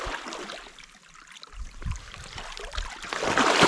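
Water splashing and sloshing around a person's steps as he wades a shallow, ice-edged river. The sound dips briefly about a second in and is loudest near the end.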